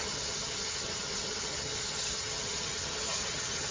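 Steady steam hiss from a standing Krauss-built 1913 Bavarian Pt 2/3 steam tank locomotive, with a steady tone running through it and no exhaust beats. A short knock sounds right at the start.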